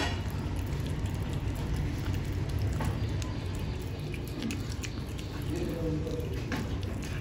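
Cat chewing and biting into raw fish: wet, squishy chewing with irregular sharp clicks, over a steady low rumble.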